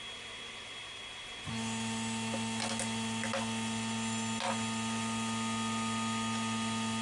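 A low, steady electrical hum switches on abruptly about one and a half seconds in. Over it come a few sharp plastic-and-metal clicks and knocks as quick-release bar clamps are handled against the aluminum track.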